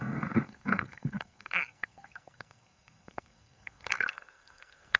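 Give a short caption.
River water sloshing and gurgling against an action camera held at and under the surface, heard in irregular bursts with knocks and handling noise on the camera body between quiet gaps.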